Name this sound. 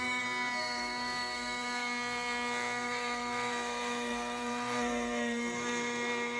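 router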